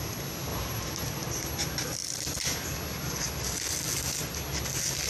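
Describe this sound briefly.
Kitchen knife cutting and peeling the skin off unripe green bananas.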